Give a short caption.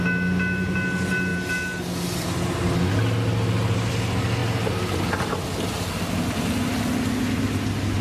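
The last empty flatcars of a freight train clatter through the crossing in a regular wheel rhythm that fades off.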